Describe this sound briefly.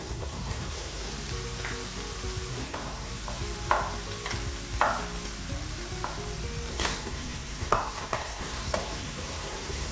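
Bacon and onion sizzling in oil in a frying pan as they are stir-fried with a wooden spatula.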